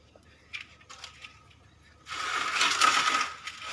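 A burst of rustling, crunching noise lasting just over a second, from hands working at the soil and base of a potted plant, with a few small clicks before it.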